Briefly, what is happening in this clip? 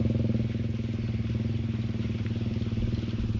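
A small engine running steadily at a constant speed, with an even hum.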